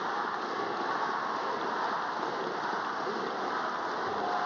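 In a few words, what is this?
applause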